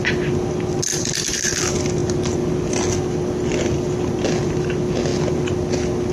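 Crunch of crispy fried chicken skin being bitten: a dense crackle lasting about a second, starting about a second in, followed by faint chewing clicks.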